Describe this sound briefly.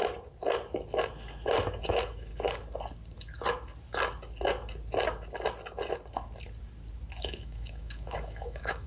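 Close-miked chewing of a mouthful of green papaya salad, noodles and sausage.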